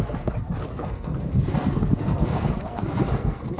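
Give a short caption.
Water rushing and splashing along the pram bow of a small SCAMP sailboat moving under sail, with gusty wind buffeting the microphone as a steady low rumble.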